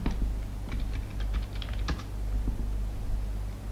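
Computer keyboard keys clicking, a run of separate keystrokes thickest in the first two seconds and then sparser: a sudo password being typed at the terminal and entered.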